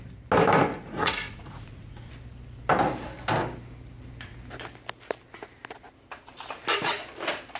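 Plastic HP laser printer covers and metal chassis knocking and clattering as they are handled: a few loud knocks in the first seconds, then a run of quicker clicks and rattles near the end.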